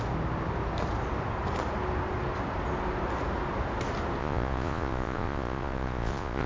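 Steady hum of city road traffic beyond the wall. Short, sharp high crackles come every second or so.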